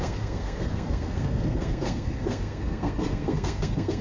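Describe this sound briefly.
Passenger train running, heard from on board: steady rumble and clatter of the wheels over rail joints, with repeated clicks.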